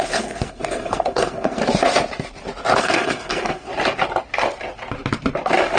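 A toy car blister pack being opened by hand: the stiff clear plastic blister crinkles and crackles in irregular snaps and rustles as it is pried and peeled away from the cardboard backing card.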